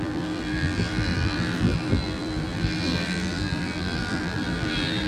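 A steady outdoor drone with a constant low hum under it and a soft whoosh that swells and fades a few times.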